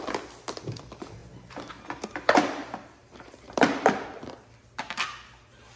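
Crinkling of a plastic bag and clatter of a plastic food container handled on a marble countertop, in about four short crinkly bursts with faint taps between, quieter toward the end.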